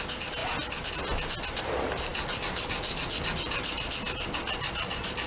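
Charcoal pencil point being sharpened on a sandpaper block: quick, even back-and-forth strokes of the lead on fine sandpaper, several a second.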